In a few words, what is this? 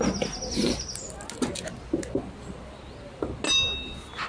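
rooster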